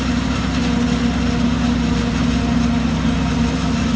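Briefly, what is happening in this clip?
A John Deere 7750 self-propelled forage harvester chopping maize, with a tractor-drawn silage trailer running alongside: a loud, steady heavy-engine drone with a hum that holds its pitch.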